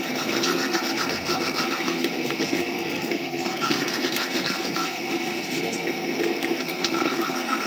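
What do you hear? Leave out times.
Battery-powered toothbrush buzzing steadily while brushing teeth; the buzz starts suddenly and runs on evenly.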